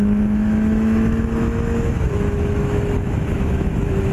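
Honda CBR600 F4 inline-four engine under way, its pitch climbing slowly, then dropping about two seconds in and running steady after, over a steady rush of wind noise.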